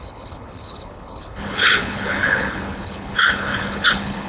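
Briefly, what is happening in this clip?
Crickets chirping in an even, pulsing pattern.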